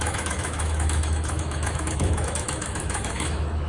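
Steady low hum inside an elevator car, with faint rapid ticking over it and one sharp click a little over two seconds in.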